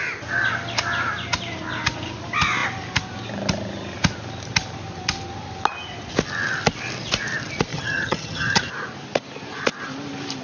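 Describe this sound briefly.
A pestle pounding garlic and cumin seeds in a stone mortar.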